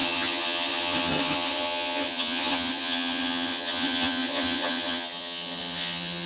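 Wheel loader with a hydraulic tree spade working under load, its engine and hydraulics giving a steady whine over a strong hiss. The pitch wavers up and down as the load shifts, then drops to a lower note about five seconds in.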